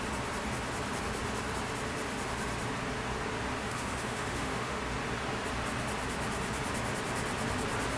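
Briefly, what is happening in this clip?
Coloured pencil shading on sketchbook paper, a dry scratchy scribbling. It comes in spells of quick, even back-and-forth strokes with short pauses between them.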